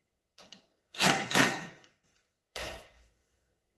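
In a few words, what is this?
cordless drill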